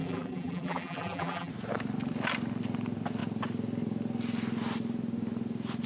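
Landing-net mesh scraping and rustling on an unhooking mat as it is pulled open, with a sharper scrape about two and a half seconds in. A steady engine hum runs underneath and grows a little louder about two seconds in.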